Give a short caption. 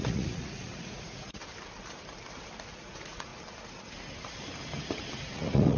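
Rain pattering on a clear plastic cover over a railing-hung succulent rack.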